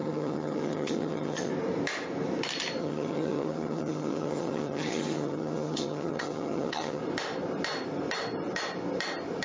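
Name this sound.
hammer on anvil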